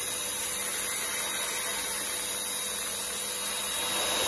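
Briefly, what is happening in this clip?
CNC milling machine spindle running while end mills and a ballnose cutter mill model board, a steady cutting noise over a high whine.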